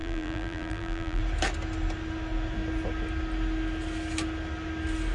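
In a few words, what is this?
machine hum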